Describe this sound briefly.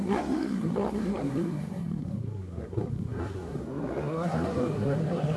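Motorcycle engines revving and passing, the pitch sweeping up and down again and again.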